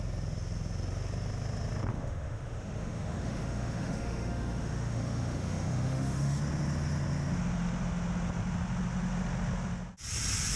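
Ski-Doo Grand Touring 600 snowmobile engine running under way, its drone rising in pitch as it speeds up in the middle. A little before the end it cuts off suddenly and gives way to a hissy rush of wind.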